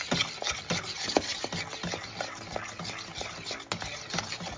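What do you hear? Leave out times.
A spoon stirring and scraping a thickening homemade processed-cheese mixture in a cooking pot, a steady run of quick scrapes and small knocks against the pot.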